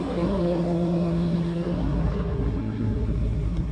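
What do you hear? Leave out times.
Boat's outboard motor running steadily at trolling speed, a low rumble with a steady hum.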